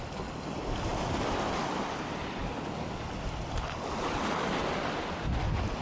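Lake waves washing onto the shore, swelling twice, with wind buffeting the microphone in low rumbling gusts near the end.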